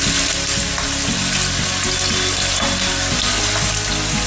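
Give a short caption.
Sliced onions frying in oil in a non-stick wok, sizzling steadily while a plastic spatula stirs and scrapes them, with scattered clicks of the spatula against the pan. The onions are being fried only until soft, not browned.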